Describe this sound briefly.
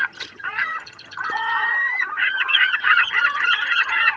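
A flock of geese honking, many calls overlapping.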